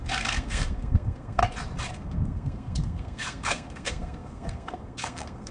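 Adhesive tape being pulled off a roll in a series of short, crackly rips as it is wrapped around the top of a scroll compressor; the longest rip comes just after the start.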